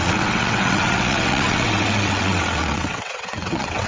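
Farmtrac 6055 tractor's 55 hp diesel engine running steadily at about 1500 rpm under load, pulling in fourth high gear against bricks placed at its tyres. The sound dips briefly about three seconds in.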